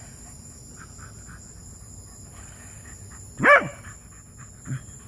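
A Pembroke Welsh Corgi barks once, a single sharp bark about three and a half seconds in, with a much fainter short sound about a second later.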